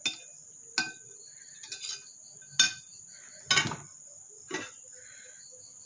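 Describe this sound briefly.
Steady high-pitched drone of insects, with a faster pulsing chirp that comes and goes, under scattered clinks and knocks of a spoon and china plates on a table. The clatters come in clusters.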